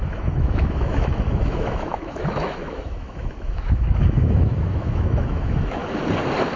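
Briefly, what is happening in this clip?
Wind rumbling on the microphone over the wash of sea waves, swelling and easing a few times.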